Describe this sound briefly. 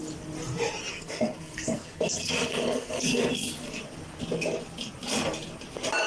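Milk poured from a steel jug into a stainless steel mixer-grinder jar over cut apple pieces: a splashing liquid stream, with several sharp metal clicks and knocks along the way.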